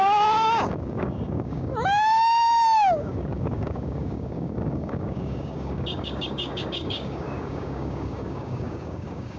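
Two loud, high whooping shouts close to the microphone, the first rising in pitch and the second held for about a second, over steady wind and riding noise from the two-wheeler. About five and a half seconds in comes a short burst of rapid high beeping.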